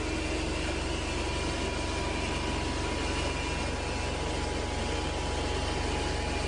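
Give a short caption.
Rotovac 360i rotary carpet-extraction head spinning as it is pushed over carpet, with the extraction vacuum running steadily: a constant machine noise with a steady hum in it.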